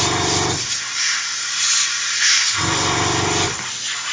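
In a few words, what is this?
airbrush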